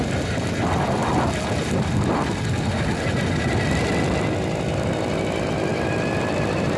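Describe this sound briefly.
An 80cc Bullet Train bicycle engine drives a Schwinn Stingray under way, heavily covered by wind and road noise on the handlebar-mounted phone.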